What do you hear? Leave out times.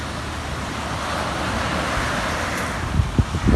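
Small waves breaking and washing up on a sandy beach.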